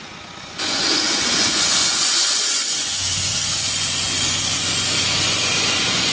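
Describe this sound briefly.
Turbocharged Hyundai Seasall U125S marine diesel engine running, heard close up in the open engine bay.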